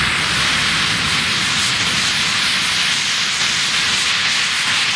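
JetCat P100 model jet turbine, of about 10 kg thrust, running at high power for a takeoff roll: a loud, steady jet hiss.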